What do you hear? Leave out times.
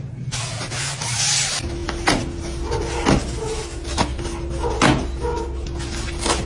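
A foam-lined hard-shell carrying case being handled and opened: scattered clicks and knocks from its latches and lid.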